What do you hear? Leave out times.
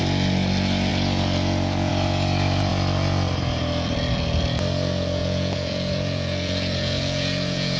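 Small engine of a child's mini motorbike running steadily at low speed as it is ridden.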